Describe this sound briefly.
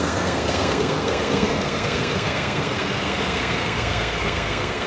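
OO-gauge model train running along the track.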